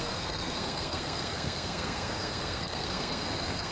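Insects trilling steadily in a high, even tone, with one dull thump just at the start.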